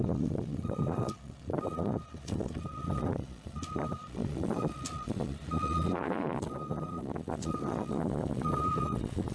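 Backup alarm on a 2005 Chevrolet 4500 flatbed truck, beeping in one steady tone about once a second: the truck is in reverse. Under the beeps runs an uneven rumble of the truck's Isuzu 6.6L V8 diesel.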